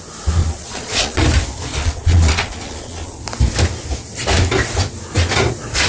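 Footsteps on bare wooden subfloor: a series of dull thumps, roughly one a second.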